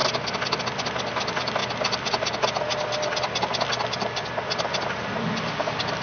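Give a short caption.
An engine idling with a steady, rapid ticking clatter.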